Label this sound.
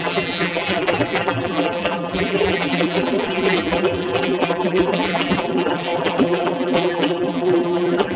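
electric train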